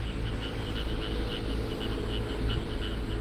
建安里社區公園, Pingzhen Dist., Taoyuan City - in the Park
in the Park, traffic sound, The frog sound, Close to rice fields
Pingzhen District, Taoyuan City, Taiwan, 11 August 2017